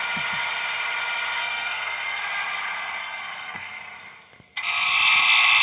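Sound decoder in an HO-scale Athearn GP35 model diesel locomotive playing its shutdown through the model's small speaker. The diesel engine sound winds down and fades out over about four seconds. Near the end a loud hiss starts suddenly and runs on.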